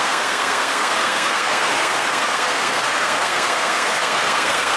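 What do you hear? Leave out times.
Heavy rain pouring down onto corrugated roofs and running off the eaves: a loud, steady rushing hiss.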